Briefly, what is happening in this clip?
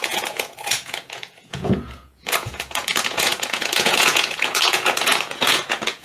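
Scissors snipping into a LEGO Minifigures plastic blind bag.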